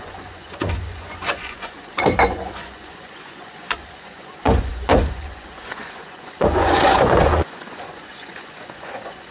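A hand saw's last strokes through a wooden board, then scattered sharp wooden knocks as the cut pieces are handled on a plank deck, and a one-second scrape of wood on wood about six and a half seconds in.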